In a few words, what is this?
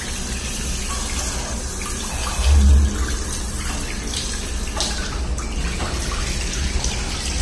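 shower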